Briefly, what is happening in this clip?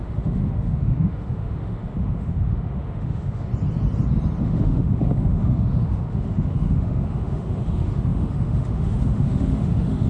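Airflow buffeting the camera's microphone during tandem paraglider flight: a steady low rumble that swells and eases.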